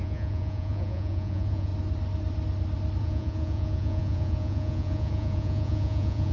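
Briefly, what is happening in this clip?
Norfolk Southern double-stack intermodal freight train approaching and passing, its diesel locomotives' low rumble building steadily.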